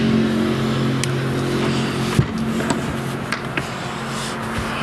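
A steady low mechanical hum with a few even pitches, fading near the end. A single hard thump comes about two seconds in, and a sharp click about a second later.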